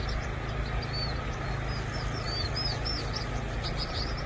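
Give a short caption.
Vinous-throated parrotbills calling: a flock giving many short, high chirps in quick scattered runs, over a steady low background rumble.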